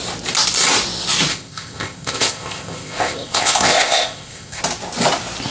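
Large banana leaves rustling and crackling as they are handled at a kitchen sink, with a few light knocks and clinks.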